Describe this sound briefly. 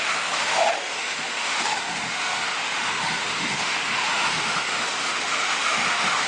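3½-inch gauge live steam model of a BR Standard Class 9F 2-10-0 running along its track: a steady hiss and clatter of steam and wheels on the rails.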